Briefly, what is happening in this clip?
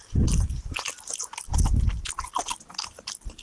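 Close-miked chewing of soft steamed momos dipped in tomato chutney: wet mouth clicks and smacks with repeated soft chews.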